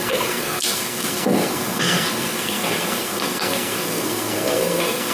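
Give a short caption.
Eating spaghetti and meatballs close to the microphone: chewing and mouth noises.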